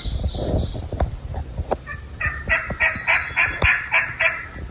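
Wild turkey gobbling, faint: one rapid rattling run of about eight notes lasting about two seconds, starting about two seconds in. Before it, low rustling and a few sharp snaps.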